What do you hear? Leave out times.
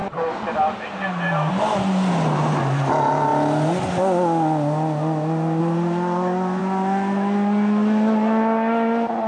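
Competition car engines driven hard at full throttle.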